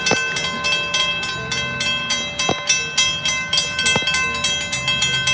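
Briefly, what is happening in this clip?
Railroad crossing warning bell ringing fast and steadily while the gates are down, with a few sharper knocks over it.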